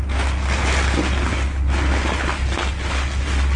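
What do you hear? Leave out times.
Clothes being handled, rustling irregularly with a few faint clicks, over a steady low hum.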